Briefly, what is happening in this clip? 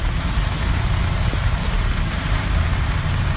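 Steady rain hiss over a heavy low rumble.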